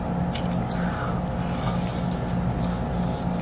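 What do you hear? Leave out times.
A man chewing and biting pizza close to the microphone, with scattered sharp mouth clicks, over a steady low hum.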